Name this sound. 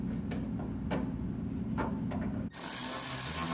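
cordless ratchet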